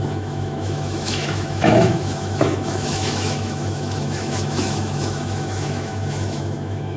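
Two short clatters of kitchenware against an enamel plate, less than a second apart and the first the louder, over a steady low hum.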